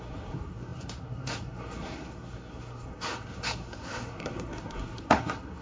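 Gloved hands handling a small jar: soft rustles and light taps, then one sharp click near the end as the lid is set down on the plastic table. A faint steady hum lies underneath.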